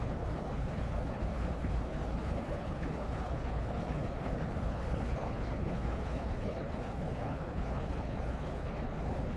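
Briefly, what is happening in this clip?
High-speed ferry SUPERRUNNER JET II passing at close range: a steady low rumble of its engines, with no breaks.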